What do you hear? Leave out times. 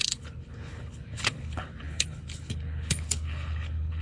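Metal clinking and clanking as a hand tool works the transmission drain plug loose under a bulldozer's steel belly pan: a scatter of short sharp clicks and knocks over a steady low hum.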